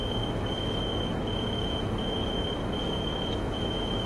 Soundscapes > Urban
250811 04h02 Albi 71 Bd Alsace Lorraine - Night ambience NT5o
Subject : Date YMD : 2025 August 11 Early morning : 04h02 Location : Albi 81000 Tarn Occitanie France. NT5 with a omni capsule (NT5-o). Weather : 24°c ish 60% humidity clear sky, little to no wind (said 10km/h, most locations I was was shielded) Processing : Trimmed and normalised in Audacity.